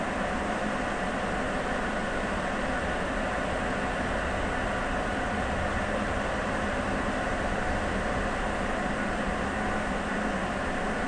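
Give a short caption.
Sapporo Municipal Subway 9000 series rubber-tyred train running at a steady speed, heard from inside the car: an even rumble with a few held tones, unchanging throughout.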